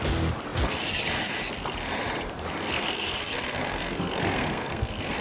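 Spinning fishing reel being cranked as a hooked fish is reeled in, its gears whirring with brief pauses.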